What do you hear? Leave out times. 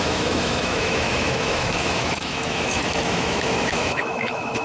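Handling noise from a hand-held camcorder: light clicks and knocks.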